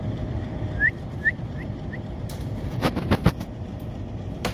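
Steady low rumble of background noise. About a second in come four short, high, rising chirps, each fainter than the last, and around three seconds in a quick run of sharp clicks.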